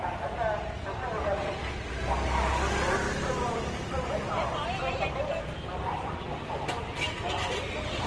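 Busy street ambience: background talk from people nearby over the low rumble of motor traffic, which swells about two to three seconds in. A few sharp clicks come about seven seconds in.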